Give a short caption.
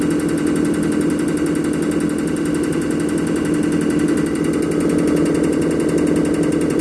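Common rail injector test bench running under test: its drive motor and CP1 high-pressure pump give a steady hum with a rapid, even pulsing.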